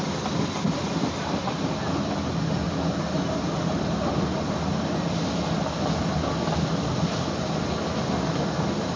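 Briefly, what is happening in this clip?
A small 4-4-0 steam park train's open passenger cars rolling along the track: steady rumble and rattle of wheels on rails.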